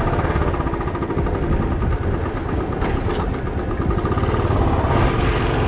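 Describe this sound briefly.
Motorcycle engine running steadily while riding, under a continuous rushing noise.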